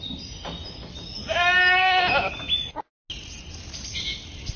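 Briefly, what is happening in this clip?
A string of separate animal calls with short breaks between them.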